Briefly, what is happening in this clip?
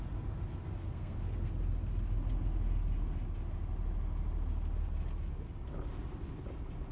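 A 2015 Kenworth T680 semi truck's diesel engine running, heard from inside the cab as a deep rumble.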